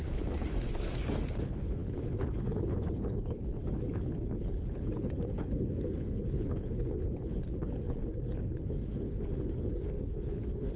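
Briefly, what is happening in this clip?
Wind rushing over the camera microphone of a bike ridden at cyclocross race speed, a steady low rumble mixed with tyre noise on the dirt course, with scattered small clicks and rattles throughout.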